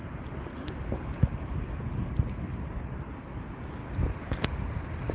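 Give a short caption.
Wind rumbling on the microphone.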